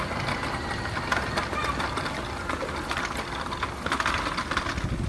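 City street ambience: a steady wash of distant traffic and passers-by, with faint scattered clicks.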